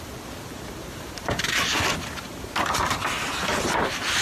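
Paper pages of a picture book being turned and handled: quiet at first, then a sudden rustle about a second in, followed by further paper rustling with a sharp flick near the middle.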